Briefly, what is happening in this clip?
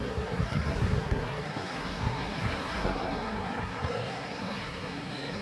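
A floatplane's propeller engine running steadily at the dock, a continuous hum.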